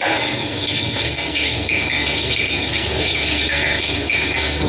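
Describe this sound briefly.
Knife and hands working raw fish in a kitchen, with scattered small clicks and knocks, over a steady rushing like a running tap.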